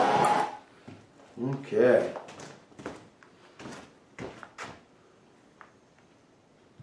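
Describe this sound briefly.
Handheld gas torch burning with a steady hiss and a held tone as its flame is swept over wet epoxy to pop the air bubbles.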